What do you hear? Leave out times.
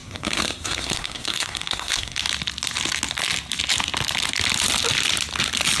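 Packaging of a Pokémon trading card pack being opened by hand.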